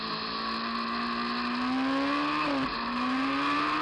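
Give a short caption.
Honda CBR600 F2's inline-four engine running loud at high revs, its pitch slowly sagging and climbing back again. Several brief sharp dips in the revs break it along the way.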